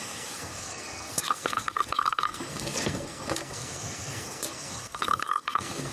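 Two short bouts of clicking and scraping from a carpenter's ink-line reel being handled against a log, with a brief ringing tone in each bout.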